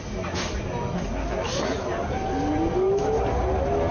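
A San Francisco Muni vehicle's motor whining upward in pitch as it gathers speed, over the steady rumble of the ride heard from inside.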